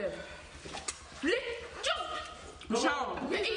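Excited voices of several people, with short high cries that slide sharply upward, about one and a half seconds in and again about three seconds in.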